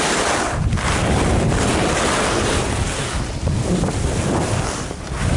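Wind rushing over a moving skier's camera microphone during a downhill run, mixed with the hiss of skis on snow; the rush is loud and steady, easing briefly about half a second in and twice more later.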